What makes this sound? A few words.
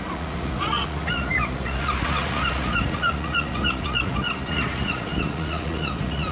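bird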